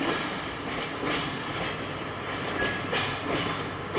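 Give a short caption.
Track-laying work train's flat wagons, loaded with yellow track-laying gantries, rolling along the rails: a steady rumble with irregular sharp clicks and knocks from the wheels on the track.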